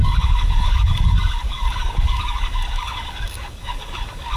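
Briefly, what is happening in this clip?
Wind buffeting the microphone in gusts.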